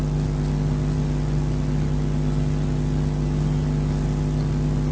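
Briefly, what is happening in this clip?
A steady low hum of several tones, unchanging throughout, with a few faint clicks.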